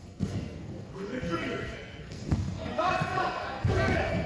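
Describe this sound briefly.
Wrestlers grappling on a padded wrestling mat: irregular dull thuds of bodies and knees hitting the mat, in a large echoing hall.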